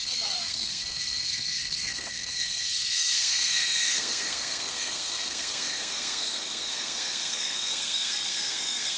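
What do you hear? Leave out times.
Zipline trolley pulleys running along a steel cable, a steady whine that slowly falls in pitch as the trolley loses speed, over wind rushing past the microphone.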